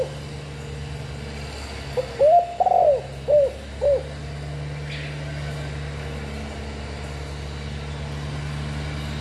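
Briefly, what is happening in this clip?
Spotted dove cooing.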